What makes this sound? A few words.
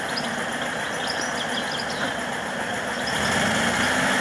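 vehicle engine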